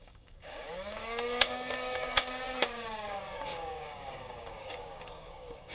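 Electric motor of a motorized foam-dart toy blaster spinning up with a quick rising whine, then slowly winding down with a falling pitch. Three sharp clicks come between about 1.5 and 2.5 seconds in.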